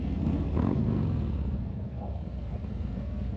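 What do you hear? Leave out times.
Harley-Davidson V-twin motorcycle engine running on the road, with wind noise.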